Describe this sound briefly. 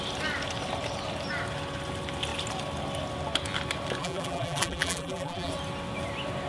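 Outdoor birds calling.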